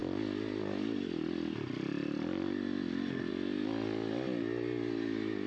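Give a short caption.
Apollo RFZ pit bike's 150cc swapped single-cylinder engine working under load on a trail climb.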